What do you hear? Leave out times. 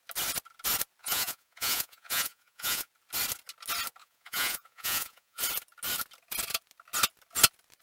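Jigsaw cutting plywood, a loud rasping cut in three long stretches.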